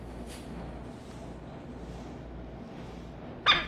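Parrot feeding from a stainless steel food cup: quiet for most of the time, then a quick cluster of three short, sharp, loud sounds near the end.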